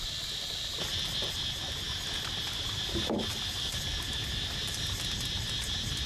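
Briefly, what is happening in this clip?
Steady high-pitched insect chorus.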